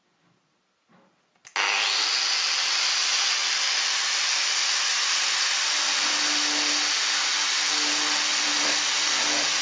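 Cordless angle grinder switched on about one and a half seconds in, running at a steady high whine and grinding into the wood at the edge of a hole in a tabletop. Its pitch dips and lower tones come and go under load.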